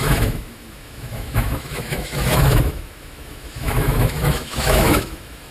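Kinetic K2M dynamic soaring glider whooshing past on each lap of its loop: about five rising-and-falling swells, roughly one a second, the loudest about halfway through.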